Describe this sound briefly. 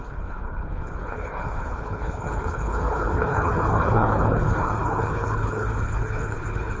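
Strong wind buffeting the camera microphone.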